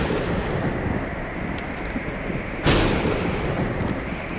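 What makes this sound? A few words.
boom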